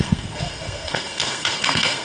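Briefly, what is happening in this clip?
Paintball marker shots: a few scattered sharp pops.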